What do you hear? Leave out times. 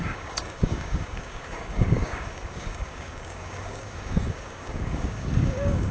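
Wind buffeting the microphone of a camera carried on a moving bicycle, in irregular low gusts, with faint rattles from the ride.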